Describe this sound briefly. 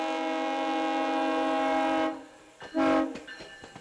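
GO Transit train's horn sounding the grade-crossing signal, two long blasts, a short and a long.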